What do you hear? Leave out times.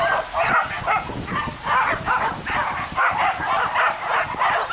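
A pack of boar-hunting dogs yelping and barking nonstop, many voices overlapping into a continuous din.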